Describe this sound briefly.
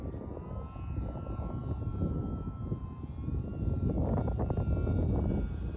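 Small electric RC airplane's brushless outrunner motor (E-flite BL180 on a 2S lipo) whining under throttle.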